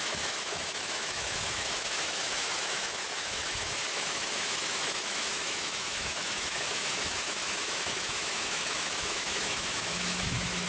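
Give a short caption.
Heavy graupel (small soft hail) pelting down, a dense steady hiss of pellets striking the ground, pavement and leaves.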